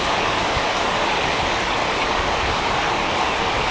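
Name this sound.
rain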